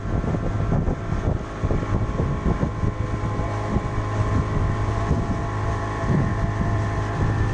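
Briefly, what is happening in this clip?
Speedboat's Yamaha 40 hp outboard motor running steadily under way, with water rushing along the hull and wind buffeting the microphone.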